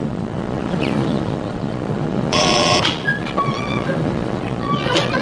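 A gate intercom buzzes once, a flat electric buzz lasting about half a second about two and a half seconds in. Short, faint high chirps follow over a low background hum.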